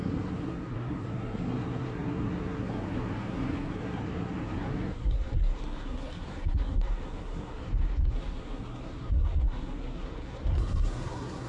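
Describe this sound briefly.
Motorcycle engine running steadily under way, heard from the handlebars.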